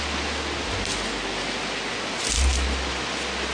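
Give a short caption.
Dry dead fern fronds and grass rustling under a hand, with half a dozen short crisp snaps spread through, as ostrich fern fiddleheads are picked.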